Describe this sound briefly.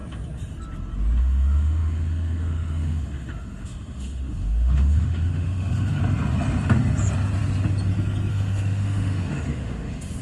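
Heavy diesel engine of a wheel loader running and revving up again and again as it works.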